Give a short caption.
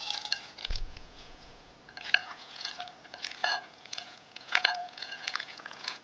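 Raw shrimp being tossed in thick chili seasoning sauce in a glass bowl with two silicone spatulas: irregular wet squelching and slapping.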